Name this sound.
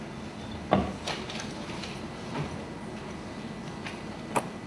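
knocks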